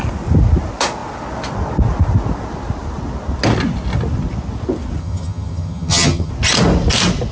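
Tin roofing sheet knocking and rattling while screws are driven through it with a cordless drill. There are scattered sharp knocks, and three short, loud bursts close together about six seconds in.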